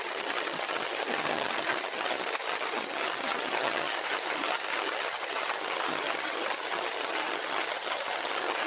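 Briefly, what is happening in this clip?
Heavy rain falling, a dense hiss of drops.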